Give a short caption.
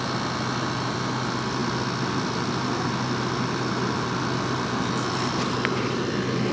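Window-type air conditioner running with its casing off, compressor humming and fan blowing steadily, after a recharge with R22 refrigerant that has it cooling again. The noise briefly drops.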